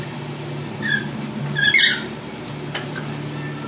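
Metal forks and coins clinking lightly against each other as they are balanced on a glass rim: a soft clink about a second in and a brighter, louder one just before the middle. A faint steady low hum runs underneath.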